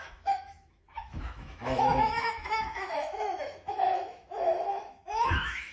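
A toddler laughing in a run of short bursts, giggling in excitement while playing with a dog.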